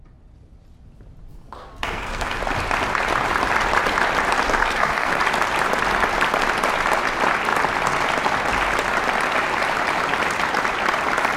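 Concert audience applauding, breaking out suddenly about one and a half seconds in once the orchestra's last note has died away, then steady clapping that begins to fade at the very end.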